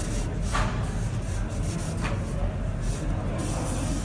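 Felt-tip marker drawing lines on a large paper pad: several short hissing strokes across the paper, with a steady low hum underneath.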